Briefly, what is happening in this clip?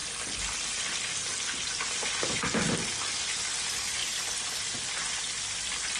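Breaded chicken pieces deep-frying in hot oil in a wok: a steady sizzle.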